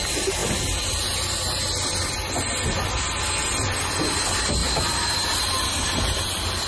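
2-8-2 steam locomotive 4501 giving off a loud, steady hiss of steam as it moves slowly.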